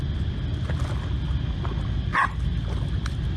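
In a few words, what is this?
dog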